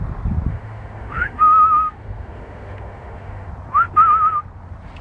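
A person whistling twice to call a dog back: each call is a quick rising whistle followed by a longer wavering note, the two calls about two and a half seconds apart.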